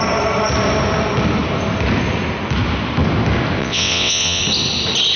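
Basketball dribbled on a wooden gym floor, echoing in the hall, with high-pitched sneaker squeaks on the court that are loudest from about four seconds in.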